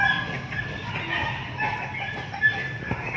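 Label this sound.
chicken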